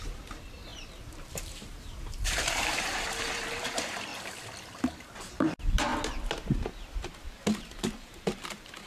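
Water poured from a plastic jerrycan into a plastic bucket, a steady splashing rush for about three seconds. After it come several sharp knocks and clunks of plastic containers being handled.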